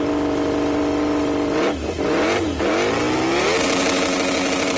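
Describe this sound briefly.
MotoGP four-stroke racing motorcycle engines in edited clips. First an engine whose revs swing up and down.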